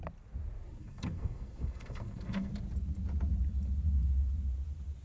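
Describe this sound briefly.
Steady low wind rumble on the microphone, with scattered light clicks and knocks from the rod, reel and aluminium boat as a hooked catch is worked in.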